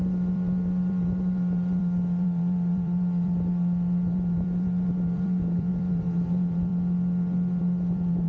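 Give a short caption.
Twin outboard motors running steadily at cruising speed, an unchanging engine drone, with the rush of water from the wake behind.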